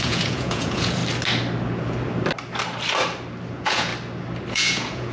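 AA batteries being popped out of their plastic packaging: about five sharp plastic snaps and clicks, unevenly spaced.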